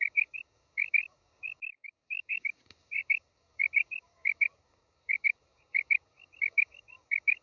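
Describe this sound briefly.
Female common quail calling.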